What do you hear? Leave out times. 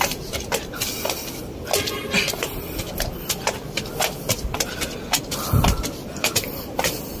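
Footsteps climbing stone stairs.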